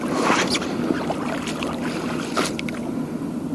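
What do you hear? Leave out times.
Small boat moving across the lake: water splashes and knocks against the hull at irregular moments over a steady low hum.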